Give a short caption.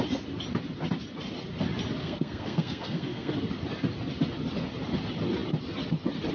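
Express train coaches running at speed, heard from an open coach doorway: a steady rumble of steel wheels on the rails with a dense clickety-clack clatter and rattling of the coach.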